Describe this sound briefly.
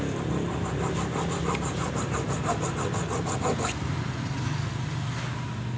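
Hacksaw blade scraping back and forth across an aluminium piston skirt in quick, even strokes, cutting shallow oil-retaining grooves.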